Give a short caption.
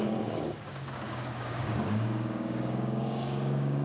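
Fire trucks responding.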